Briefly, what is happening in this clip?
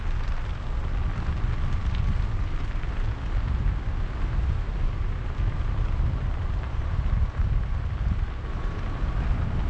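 Wind buffeting the microphone of a paraglider pilot's camera in flight: a loud, steady, gusty rumble of rushing air.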